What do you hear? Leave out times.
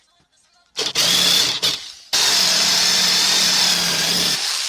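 Corded jigsaw cutting through a wooden board, running in three bursts.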